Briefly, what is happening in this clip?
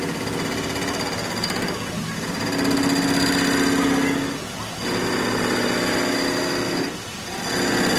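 Metal lathe cutting a spinning steel tube.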